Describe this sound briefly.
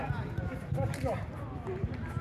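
Players' voices calling out on a five-a-side pitch, mixed with the occasional dull thud of a football being kicked.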